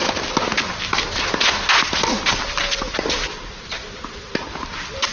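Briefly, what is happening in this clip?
Tennis ball being struck by rackets and bouncing on the court: a string of sharp knocks at uneven spacing.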